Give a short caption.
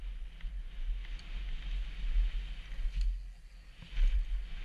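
Downhill mountain bike riding fast over a dirt trail: tyres on dirt and the bike rattling, under heavy wind buffeting on the microphone.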